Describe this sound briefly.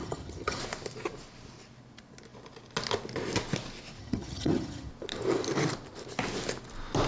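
Folding knife blade slicing through the packing tape on a cardboard shipping box, with faint scraping and tearing in short passes.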